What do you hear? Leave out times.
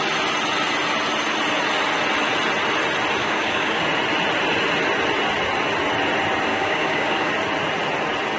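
Steady machinery noise.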